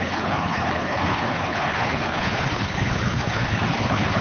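Steady road traffic noise: a motor vehicle's engine hum under a wash of tyre and street noise.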